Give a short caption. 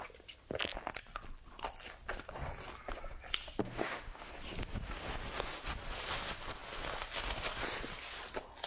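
Close-miked biting and chewing of crispy fried food: repeated crisp crunches and crackles as the pieces break between the teeth.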